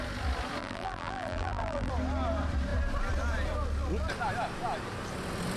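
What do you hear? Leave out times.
Fiat Panda 4x4 engine running at low revs on a muddy, rutted off-road track.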